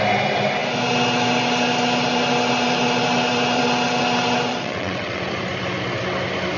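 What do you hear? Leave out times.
Workshop machinery running steadily, a motor hum with several steady tones. The sound changes abruptly a few times as one machine's running gives way to another's.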